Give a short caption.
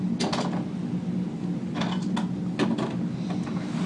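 Toys clattering and rustling as a small child rummages in a toy chest: a few scattered light clicks and knocks, over a faint steady low hum.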